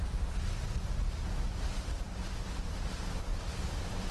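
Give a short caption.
Wind buffeting the microphone and water rushing past a small boat under way, with a heavy, steady low rumble.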